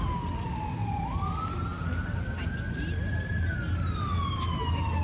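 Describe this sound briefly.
Emergency vehicle siren wailing.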